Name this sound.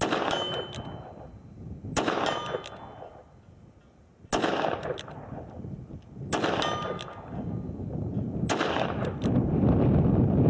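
revolver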